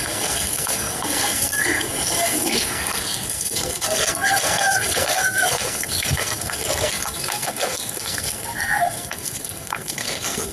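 Hands crushing lumps of gritty, dry red sand-cement over a bowl: many sharp crunchy crackles and crumbs falling into the bowl. A few short animal calls sound in the background.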